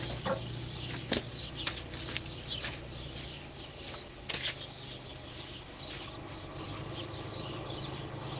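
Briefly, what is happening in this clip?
T-150K tractor's YaMZ-236 diesel engine idling as a steady low hum, with scattered faint high chirps and clicks over it.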